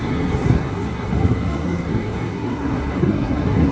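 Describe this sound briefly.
Heavy loaded lorries' diesel engines and tyres passing on a mountain road, a dense, steady low rumble.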